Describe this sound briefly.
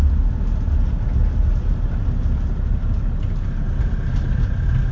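Toyota HiAce minibus driving, heard from inside: a steady low engine and road rumble with faint whines that rise and fall.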